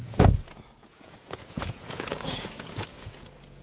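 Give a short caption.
A car's passenger door opened with a thump, rustling and small knocks as someone climbs into the seat.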